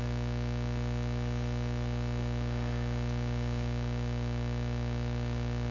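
Steady electrical mains hum with a buzzy series of overtones, unchanging throughout.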